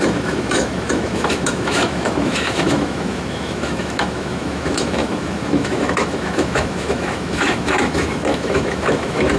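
Irregular clicks, taps and rubbing of hard plastic as a 3D-printed speaker horn and a pair of headphones are handled and pressed into place, with a denser run of clicks about seven and a half seconds in.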